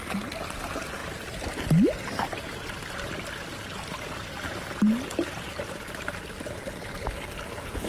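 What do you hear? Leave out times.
Spring water of a clootie well trickling steadily.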